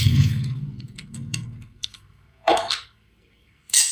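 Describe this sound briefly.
Blue rubber squeaky toy shaped like a bar of soap, squeezed over and over.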